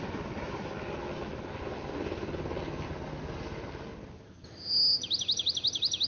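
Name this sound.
helicopter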